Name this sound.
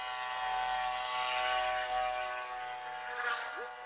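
machine hum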